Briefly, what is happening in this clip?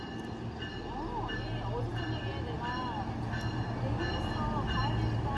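UP Express diesel multiple-unit train pulling into a station platform.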